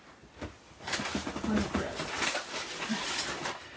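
Crackly rustling of something being handled, starting about a second in and continuing.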